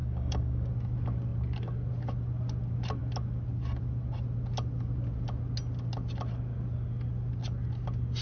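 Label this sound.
power tool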